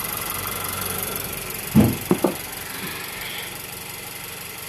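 Three taps on the ignition coil pack of an idling Honda Earth Dreams four-cylinder engine, about two seconds in: one heavier knock, then two quick, sharp, lighter ones. The steady idle runs underneath.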